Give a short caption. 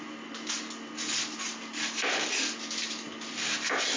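Dry, papery onion skin rustling and crackling as an onion is handled and peeled with a knife.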